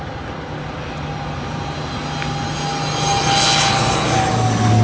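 Crop-dusting airplane's engine drawing nearer, growing steadily louder, its tone dropping slightly in pitch near the end as it comes close.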